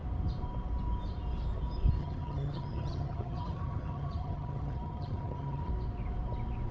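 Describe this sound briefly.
Outdoor park ambience: birds chirping in short, repeated calls over a steady low rumble, with a steady thin tone held underneath.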